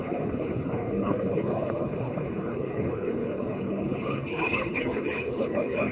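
Busy street noise: a steady rumble of passing traffic mixed with people talking nearby, with one voice standing out close by near the end.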